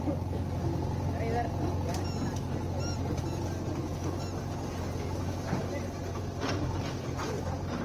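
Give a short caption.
JCB backhoe loader's diesel engine running steadily as its bucket pushes down a brick-and-concrete structure, with scattered knocks and crumbling of breaking masonry.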